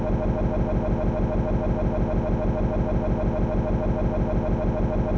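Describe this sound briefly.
A steady, buzzing drone with a fast regular pulse that never changes: a short stuck fragment of audio looping over and over, the sign of a corrupted recording.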